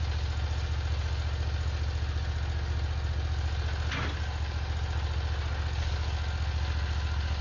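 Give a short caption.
Portable bandsaw sawmill's engine idling steadily.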